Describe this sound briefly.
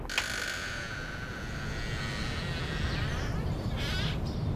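A front door being unlocked and opened.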